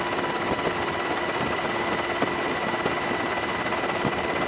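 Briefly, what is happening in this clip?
Helicopter running, heard from aboard: a steady drone with a constant whine.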